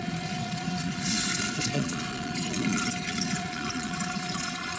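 Water poured from a metal measuring cup into a metal mess tin packed with vegetables and sliced pork, splashing and trickling over the food, strongest about a second in.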